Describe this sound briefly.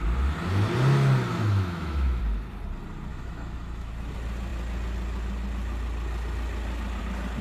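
Volkswagen 1.9 TDI (AVF) four-cylinder turbodiesel running with a diesel clatter.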